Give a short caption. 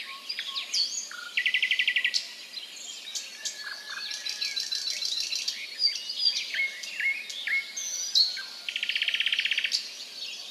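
Many birds chirping and calling together.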